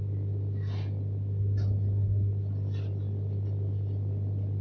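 Steady low electrical hum of quiet room tone, with three faint, brief handling rustles about one, two and three seconds in.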